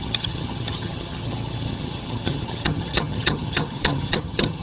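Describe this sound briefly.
Hammer tapping on a screwdriver to work the old lower crankshaft oil seal out of a Kawasaki FH721V engine.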